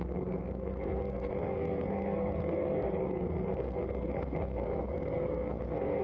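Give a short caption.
Rally car engine running hard at high revs, heard from inside the cabin over steady road and tyre noise.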